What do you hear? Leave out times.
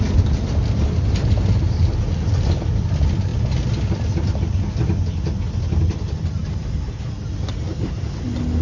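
Engine and road noise heard from inside a moving passenger van: a steady low rumble.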